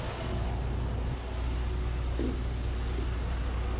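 Semi-truck's diesel engine idling close by, a steady low rumble that swells as the front of the truck is passed, with some wind noise on the microphone.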